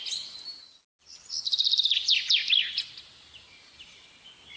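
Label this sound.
bird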